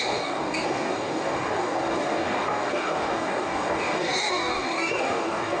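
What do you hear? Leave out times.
Escalator running: a steady rattling rumble from the moving steps.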